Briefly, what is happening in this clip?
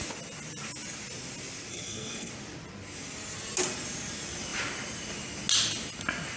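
Small steel cap screws dropped one at a time into a metal parts bucket.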